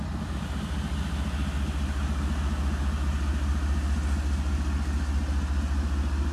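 CSX diesel-electric freight locomotive's engine running as the locomotive crawls slowly past close by: a steady low throb that grows a little louder.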